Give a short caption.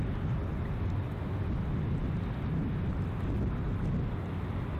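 Low, steady rumble and hum of a large RoRo cargo ship's engines as she passes close by, with wind buffeting the microphone.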